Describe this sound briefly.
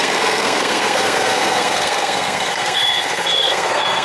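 A small riding farm machine fitted with a homemade fertilizer applicator runs its engine steadily while it turns and backs up. Its reversing alarm beeps rapidly in three bouts.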